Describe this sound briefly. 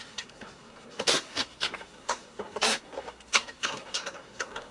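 Cordless driver with a 3/8 socket on wobble extensions run in short spurts to back off the clutch belt-housing nuts, among scattered sharp metal clicks and clinks of the socket and nuts.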